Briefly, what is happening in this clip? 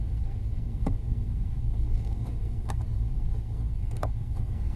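A few small, sharp clicks of a precision Phillips screwdriver's tip against the tiny screws and metal shield inside an iPhone 5, over a steady low hum.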